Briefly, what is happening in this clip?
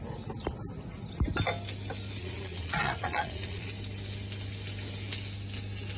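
A low steady hum with a few scattered knocks and clicks.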